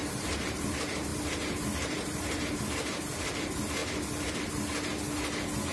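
Jacquard carpet looms running: a loud, steady mechanical clatter with a beat about twice a second over a steady hum.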